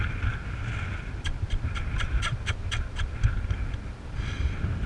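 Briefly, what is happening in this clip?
Wind buffeting the microphone in a steady low rumble.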